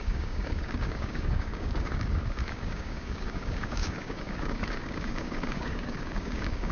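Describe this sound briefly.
Mountain bike riding down a rough trail.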